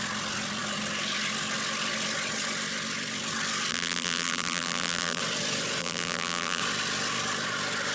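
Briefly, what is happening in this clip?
Diesel-electric freight locomotive's engine running steadily under load as the train passes, with the rumble and squeal of its wagons' steel wheels on the rails of a curve.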